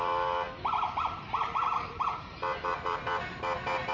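Parade emergency vehicle sounding its warning devices: a steady blaring horn tone that cuts off under a second in, then a run of about five quick rising siren whoops, then rapid pulsed horn blasts.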